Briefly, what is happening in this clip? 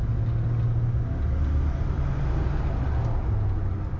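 Steady low engine rumble and road noise of a city bus driving in traffic, with wavering engine tones as it speeds up and slows.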